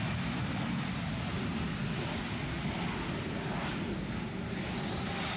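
Airbus A320 jet airliner's engines and airflow rumbling deep and steady as it rolls down the runway just after landing, the noise easing slightly as it goes.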